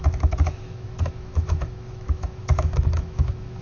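Computer keyboard being typed on: a quick run of keystrokes at first, then shorter groups of key clicks with brief pauses between, over a faint steady hum.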